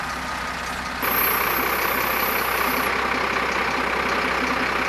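Lorry engine running steadily to power its loader crane. About a second in, the sound abruptly becomes louder and harsher, then holds steady.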